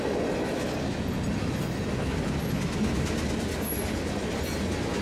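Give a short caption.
Cars of a long mixed freight train rolling past close by at speed: a steady rumble of steel wheels on rail.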